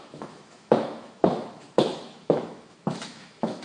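Footsteps on a bare hard wood-look floor in an empty room: six even steps, about two a second, each a sharp knock with a short echoing tail.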